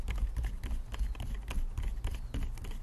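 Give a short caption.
A screwdriver turning a small screw into the side plate of an Avet JX 6/3 fishing reel. The tool and metal parts make a run of faint, irregular clicks over low handling noise.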